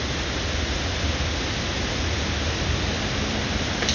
Negast forest, Scheune, Rügen - Owl-couple in the woods
Owl couple meeting in the woods, he lives in a barn, she in the woods, every night they call and find each other
Zoom F4 - diy SASS with 2 PUI5024 omni condenser mics
Vorpommern-Rügen, Mecklenburg-Vorpommern, Deutschland, June 2021